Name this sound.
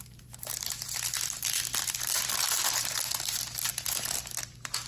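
card wrapper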